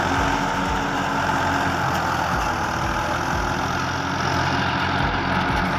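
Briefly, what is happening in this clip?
Swaraj 963 FE 4×4 tractor's diesel engine running steadily under load as it pulls an 8-foot Landforce super seeder working the soil.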